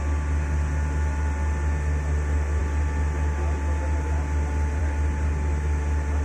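Heavy erection machinery running: a loud, steady low drone with a few faint, steady high whining tones over it.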